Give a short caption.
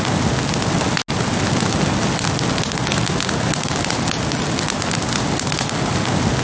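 Fire crackling.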